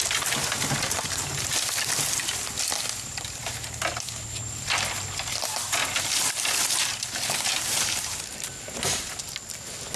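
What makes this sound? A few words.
rustling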